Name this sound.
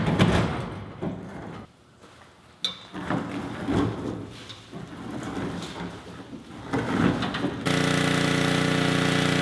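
pressure washer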